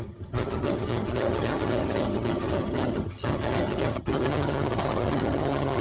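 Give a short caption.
Rapid scraping and rubbing strokes on PVC ceiling panelling as it is worked by hand at the edge, with a steady low rumble underneath.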